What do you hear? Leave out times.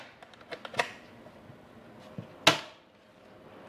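Sharp clacks and clicks of hard plastic and metal parts being handled and unclipped as a motorcycle airbox is dismantled.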